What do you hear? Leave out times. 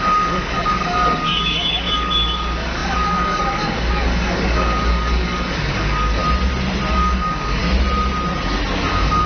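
Heavy machinery working rubble: a front loader's engine running with its reversing alarm beeping steadily in one tone, over crowd voices.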